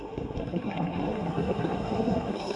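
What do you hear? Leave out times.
Scuba regulator breathing underwater.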